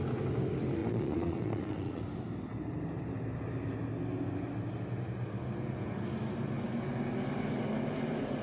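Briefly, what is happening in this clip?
A field of IMCA Stock Car V8 engines racing around a dirt oval. Several engines run at once, their pitch rising and falling as the cars drive through the turns and down the straights.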